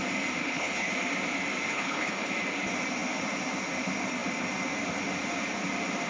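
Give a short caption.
A large horizontal band sawmill running steadily, a continuous machine noise with a high whine over it.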